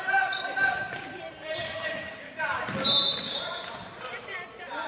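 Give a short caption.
Basketball game in a gymnasium: a ball bouncing and thudding on the hardwood court under the talk and shouts of players and spectators, all echoing in the large hall.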